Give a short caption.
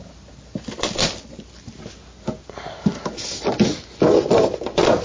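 Cardboard trading-card boxes being handled: scattered light knocks, taps and rubbing scrapes as the inner box is lifted out and its lid opened.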